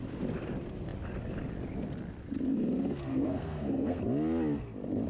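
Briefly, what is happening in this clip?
Dirt bike engine being ridden hard, its pitch climbing and falling over and over as the throttle is worked through the gears. The level dips briefly each time the rider rolls off, several times over.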